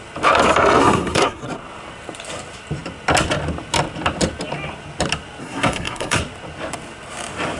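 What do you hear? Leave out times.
Irregular clicks, knocks and clatter of plastic toy trains being handled on a tabletop layout.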